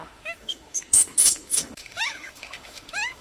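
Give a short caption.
Infant macaque giving repeated short, rising squeals while being bathed, mixed with water splashing and being poured over it.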